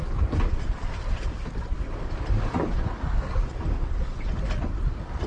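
Wind buffeting the microphone aboard a small sailboat under sail, with the rush of waves and choppy sea against the hull. There are a few sharp knocks among the steady rumble.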